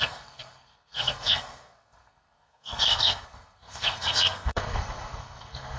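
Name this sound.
bird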